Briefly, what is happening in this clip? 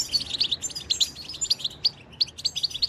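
European goldfinch singing.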